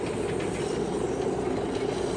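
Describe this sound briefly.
Steady buzzing drone of a Balinese kite's bow-shaped hummer (guwangan) vibrating in the wind as the kite flies.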